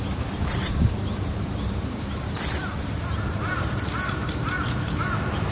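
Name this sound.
songbird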